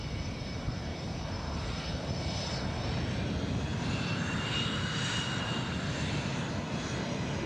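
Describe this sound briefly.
Twin turbofan jet engines of F/A-18 Hornet and Super Hornet fighters running on the airfield: a steady rumble under a high-pitched turbine whine.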